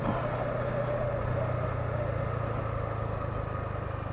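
Yamaha MT-15's single-cylinder engine running steadily at an even pitch.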